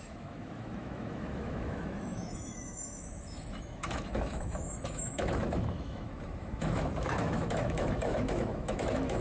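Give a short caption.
Garbage truck with a Curotto-Can automated arm emptying a yard-waste cart: the diesel engine revs as it pulls up.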